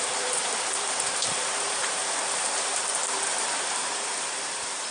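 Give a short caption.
Steady rain falling on a wet tarmac drive and lawn: an even hiss with scattered sharp ticks of single drops striking close by.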